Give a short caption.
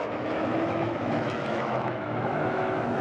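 A pack of Pro Truck race trucks running at full throttle around an oval.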